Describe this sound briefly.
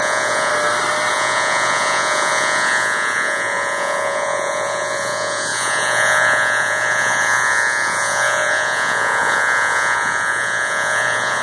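Small electric motor of a cordless handheld pet-hair vacuum running steadily with a high whine.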